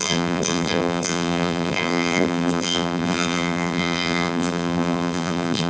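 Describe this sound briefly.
Metal fork clinking and scraping against a plate while picking up salad.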